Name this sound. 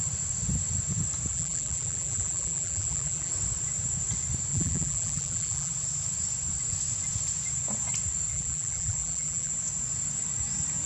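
insects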